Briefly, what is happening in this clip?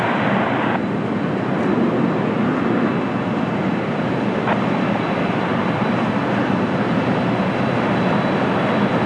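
Airbus A330-300 on final approach, its Pratt & Whitney PW4000 turbofans at approach power: a steady jet rumble with a thin high whine.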